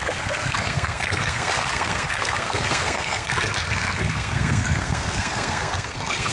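Wind buffeting the microphone over small waves lapping on a stony lakeshore, a steady rumbling hiss.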